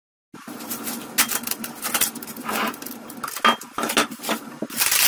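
Plastic cling film crackling and crinkling as it is stretched over a glass bowl and pressed around its rim, with scattered sharp clicks and a denser rustle near the end. Silent for the first half-second.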